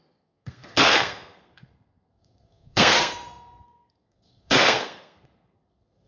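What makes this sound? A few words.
revolver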